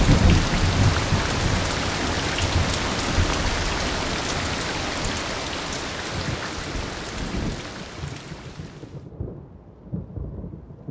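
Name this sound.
thunderstorm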